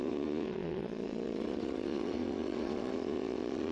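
Motorcycle engine running at a steady pace on the move, its note dipping in pitch briefly about a second in, then settling back to an even run.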